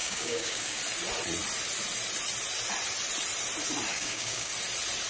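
Chopped calabresa sausage, tomato and corn sizzling steadily in a pot on a gas burner as the sauce cooks.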